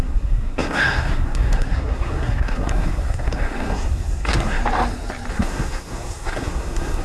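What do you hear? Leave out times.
Mountain bike rolling fast down a dirt trail: a continuous low rumble of tyres on dirt, broken all the way through by rattles and knocks from the bike over bumps.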